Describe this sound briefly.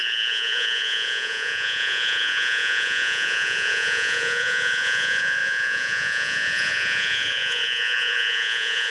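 Electric go-kart motor whining at 50 mph, its pitch rising and falling again and again as the kart speeds up and slows, over a steady rush of tyre and wind noise.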